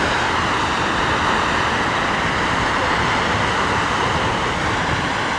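Erupting geyser: a steady rushing hiss of its water jet and spray.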